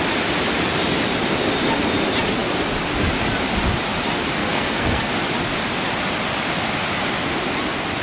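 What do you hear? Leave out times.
A steady rushing hiss with an uneven low rumble underneath; no single call, bleat or bark stands out.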